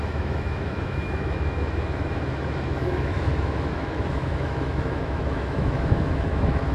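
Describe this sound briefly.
A GE ES44AC diesel-electric locomotive working hard at high throttle to move its train, with a deep, loud engine rumble.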